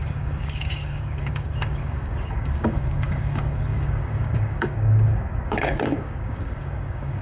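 A few small plastic clicks and knocks as the dipstick is pushed back into its tube and the oil filler cap is twisted off a Mazda engine, the sharpest click about six seconds in, over a steady low hum.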